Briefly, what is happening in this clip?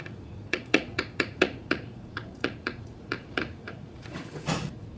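A wooden pencil tapped on a tabletop: a few scattered taps.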